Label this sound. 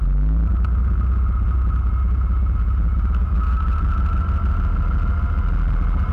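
boat engine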